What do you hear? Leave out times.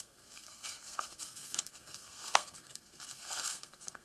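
A stack of 100-euro banknotes being counted by hand: a long run of short, crisp paper rustles and flicks as note after note is peeled off the stack.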